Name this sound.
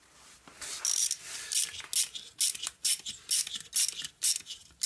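ratchet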